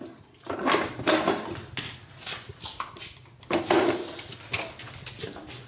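Clattering knocks of metal and wood parts of a ukulele side-bending jig being handled as a second ram is mounted, in two bursts: one about half a second in and another about three and a half seconds in.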